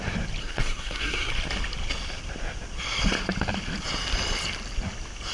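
Water splashing and sloshing close to the microphone as a swimmer strokes through a river pool, with sharper splashes about half a second in and again around three seconds in.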